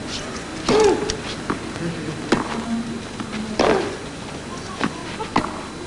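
Tennis rally: rackets strike the ball about four times, each a sharp pop about a second and a half apart, with lighter ticks between them.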